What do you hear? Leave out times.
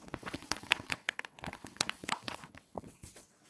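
Crinkly, water-damaged magazine pages being turned by hand, crackling in about five bursts of dense crinkles with short quiet gaps between turns.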